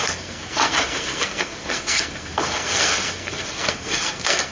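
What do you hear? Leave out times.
Close-miked chewing and mouth sounds of a person eating, with a metal fork scraping and tapping in a foam takeout container.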